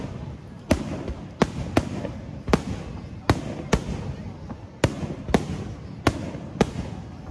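Aerial firework shells bursting in quick succession, about a dozen sharp bangs at one or two a second, each with a short echoing tail. Under them runs a steady hiss of heavy rain.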